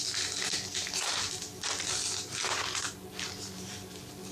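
Paper envelope crinkling and rustling in short bursts as it is handled and pulled open by hand, going quieter for about the last second and a half.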